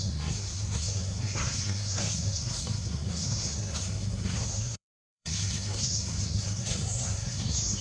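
Small birds chirping in quick, scattered high notes over a steady low rumble. All sound cuts out for about half a second just past halfway.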